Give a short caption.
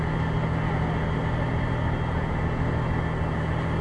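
Fire engine's engine running steadily at a constant idle-like hum, heard from inside the cab.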